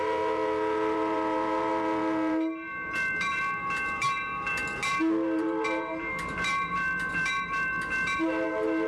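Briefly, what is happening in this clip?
Amtrak train's air horn sounding a multi-note chord.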